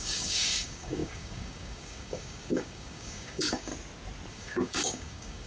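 A sip of dark ale drawn from a glass, a brief soft hiss, followed by several faint lip and tongue clicks spread over the next few seconds as the beer is tasted.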